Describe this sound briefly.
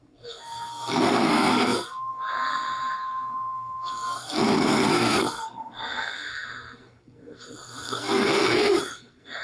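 A young woman snoring in her sleep.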